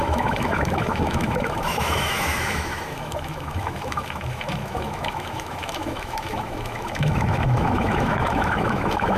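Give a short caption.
Scuba diver breathing through a regulator underwater: a short hiss on each inhale and a louder bubbling rush on each exhale, three slow breaths in all.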